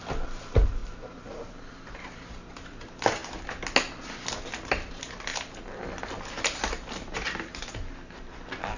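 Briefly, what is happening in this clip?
Trading-card pack wrappers crinkling and tearing as packs are opened and cards are handled, in scattered short crackles.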